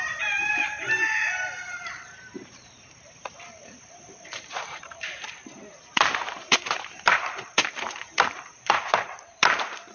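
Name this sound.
machete chopping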